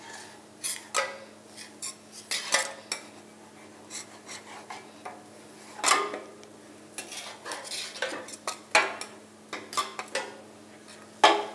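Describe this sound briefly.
A metal utensil clinking and scraping against a plate in irregular sharp taps, as pieces of chicken are moved around on it, over a faint steady hum.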